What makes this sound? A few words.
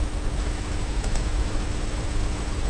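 computer mouse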